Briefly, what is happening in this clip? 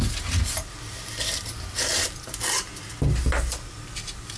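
Tabletop handling noises: a few dull knocks.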